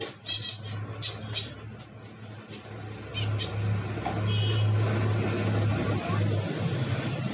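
Small caged finches giving short, high chirps, several in quick succession at first and a few more later, over a low hum that swells from about halfway through and becomes the loudest sound.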